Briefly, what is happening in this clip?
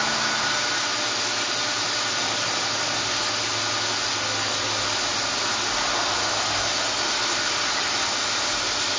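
A machine tool running in the background, making alignment pins.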